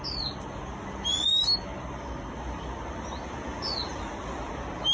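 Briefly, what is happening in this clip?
Caged oriental magpie-robin singing.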